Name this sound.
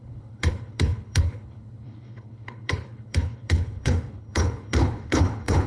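hammer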